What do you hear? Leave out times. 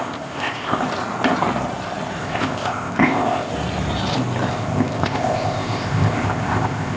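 A ladle stirring raw chicken pieces into thick, wet masala in a metal pot: wet squelching and scraping, with several sharp clinks of the utensil against the pot.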